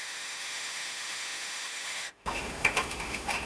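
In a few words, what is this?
string winder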